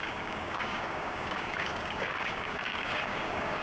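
Footsteps on asphalt, a handful of irregular scuffs and steps over steady outdoor background noise.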